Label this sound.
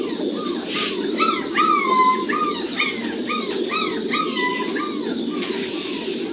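animal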